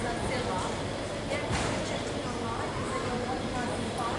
Terminal, Perth Airport WA, Australia - Cafe Ambience, Arrivals, Terminal 4, Perth Airport, Western Australia.
Sitting at a café between Qantas bag check-in and arrivals, having a scotch. Terminal 4 handles most domestic flight arrivals.
20 November 2017, 21:00